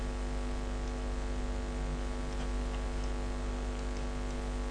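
Steady electrical mains hum in the microphone recording, with a few faint clicks.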